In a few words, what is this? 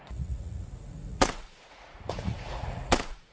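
rifle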